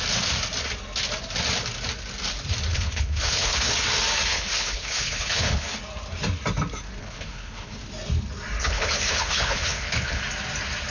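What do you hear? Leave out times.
Kitchen sink tap running and splashing as spinach leaves are rinsed under it.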